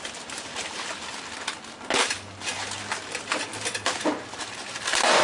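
Sticky tape being peeled and torn off a scooter rack light kit: a crackly run of small clicks and crinkles, with two louder tearing bursts, about two seconds in and near the end, the second the loudest.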